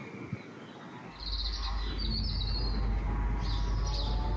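Small birds chirping in several quick runs of high chirps. A steady low rumble comes in a little over a second in.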